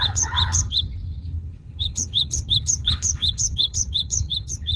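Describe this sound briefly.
Cinereous tit (gelatik batu) singing in full voice.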